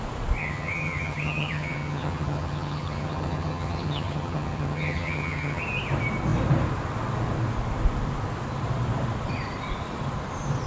Rue Paul Verlaine, Quéven, França - Garden ambience with cat, birds and trash bin
ENG : Ambience of a garden in a very quiet neighborhood. A cat is asking to enter a house, many birds and some trash bin being moved in the street.
Recorder : TASCAM DR07 with internal mics.
FR: Ambiance d'un jardin dans un quartier très calme. Un chat demande entrer à la maison, plusieurs oiseaux et une poubelle est transportée par la rue.
3 March 2021, 19:01